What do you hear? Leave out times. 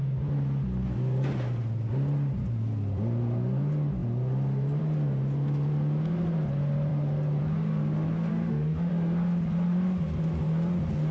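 Saloon stock car engine heard from inside the cabin, its revs rising and falling in a repeating pattern.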